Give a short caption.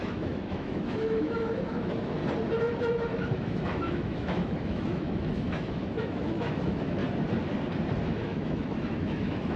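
Freight train of covered hopper cars rolling past close by: a steady rumble of steel wheels on rail with a run of repeated wheel clicks.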